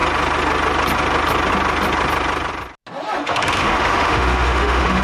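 Mini tractor engine running steadily with a fast low pulsing beat. The sound cuts out abruptly about two and a half seconds in and comes back a moment later, deeper and stronger.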